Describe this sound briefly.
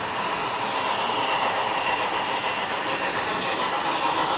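HO scale model train running on the layout track: a steady rolling clatter of small wheels on rail.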